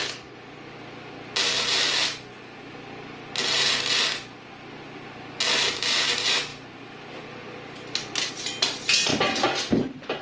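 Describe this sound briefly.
Electric welder tack-welding a square steel tubing frame.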